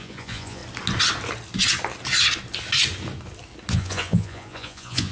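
Close-miked eating sounds: chewing and mouth noises with forks scraping and tapping on plates, in a string of short hissy bursts.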